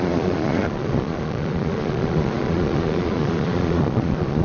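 Steady rushing noise of wind and churning sea water, with wind buffeting the microphone; the hiss thins about a second in.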